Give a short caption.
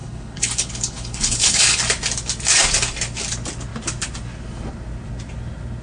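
Plastic wrapping and foil packs of trading cards being torn open and crinkled.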